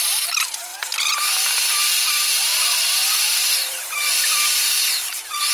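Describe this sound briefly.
A flexible sanding block with 80-grit paper is pushed by hand over cured body filler on a car fender, making a steady scratchy hiss.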